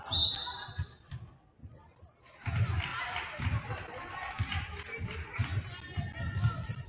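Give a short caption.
Basketball game sounds in a gymnasium: a basketball bouncing on the hardwood floor, short high squeaks, and players and spectators calling out, with the hall's echo.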